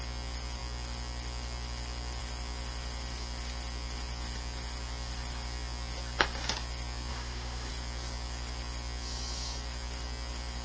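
Steady electrical mains hum with a faint single click about six seconds in, as a thick board-book page is turned.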